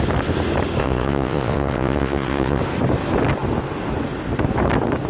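Wind buffeting the microphone of a camera on a moving motorcycle: a loud, gusting rumble.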